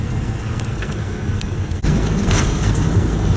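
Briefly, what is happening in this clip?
Engine and road noise heard inside a vehicle's cab as it drives slowly in traffic, a steady low hum.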